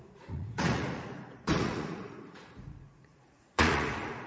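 UPVC wardrobe doors being swung and banged shut, a series of knocks, the loudest about three and a half seconds in, each dying away in the echo of a bare room.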